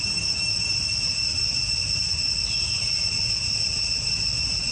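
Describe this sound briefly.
Steady, shrill chorus of insects holding a few fixed high pitches, over a low background rumble.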